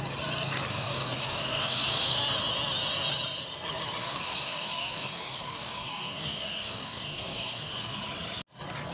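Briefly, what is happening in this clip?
Electric motor and gearbox of a 1/10-scale RC crawler whining as it crawls over loose dirt and clods.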